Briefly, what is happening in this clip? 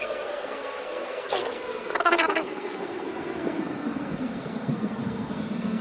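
A vehicle engine's steady hum.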